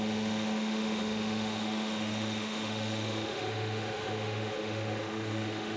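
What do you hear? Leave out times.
Backpack leaf blower running steadily at full power, blowing dry leaves.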